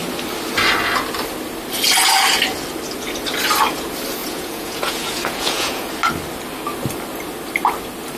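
Liquid pouring and splashing in three short spurts, the second the loudest, followed by a few light clicks and drips of glassware.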